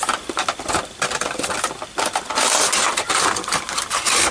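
A cardboard Funko Pop box being opened and its clear plastic insert slid out: a run of small clicks and crinkles of card and plastic, with a longer rustle about two and a half seconds in.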